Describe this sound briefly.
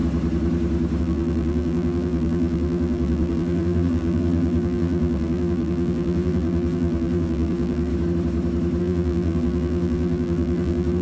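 Honda CB550's air-cooled inline-four engine starting on the electric starter after a top-end gasket job.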